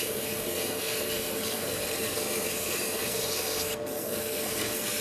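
Airbrush spraying a coat of gunmetal metallic paint: a steady hiss of air and paint with a faint steady hum underneath. The hiss cuts out briefly twice near the end as the trigger is let off.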